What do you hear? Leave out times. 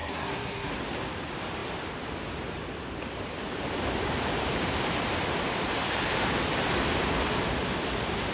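Pacific Ocean surf: waves breaking and washing in.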